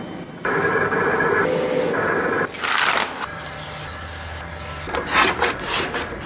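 A Roland VersaSTUDIO printer/cutter runs with a steady hum, then a hand brushes across printed vinyl decal sheets with one loud swish. Near the end come several short, sharp scraping strokes as the decal sheets are trimmed with a blade.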